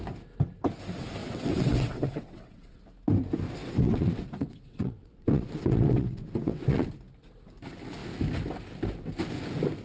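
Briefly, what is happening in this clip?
Trash being rummaged through in a dumpster: plastic bags rustle and cardboard boxes scrape as they are shifted with a reach pole, in uneven stretches broken by a few sharp knocks.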